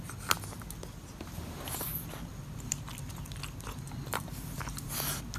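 French bulldog mouthing and chewing a cloth: faint scattered clicks and soft rustles, with one sharper click under half a second in.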